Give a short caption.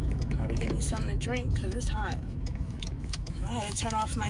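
Car being driven, heard inside the cabin: a loud, steady low road and engine rumble.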